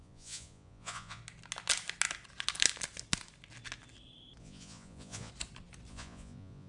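Crinkling and crackling of a Kinder Joy's plastic toy capsule and folded paper leaflet being handled and opened. A dense run of sharp crinkles comes in the first half, then softer rustling, with a brief high-pitched tone about three and a half seconds in.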